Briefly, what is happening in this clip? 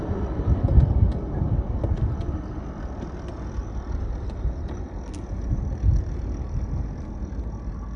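A model County Donegal diesel railcar pair, 45 mm gauge, running over garden railway track.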